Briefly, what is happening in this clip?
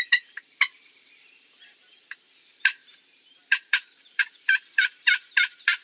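Wild turkey calling close by: a few sharp, loud notes.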